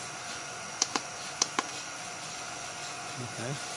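Four short, sharp clicks in two quick pairs about a second in, from buttons being pressed on the faceting machine's control keypad to change a setting, over a steady faint hum.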